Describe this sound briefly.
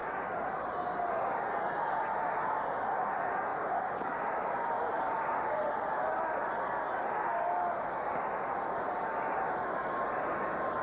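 Baseball stadium crowd: a steady murmur of many voices in the stands, with scattered individual calls and shouts rising out of it.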